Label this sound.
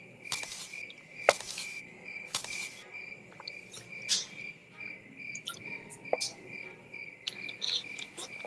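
cricket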